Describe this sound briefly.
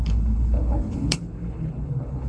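Several separate sharp clicks from candles being lit, over a steady low rumble.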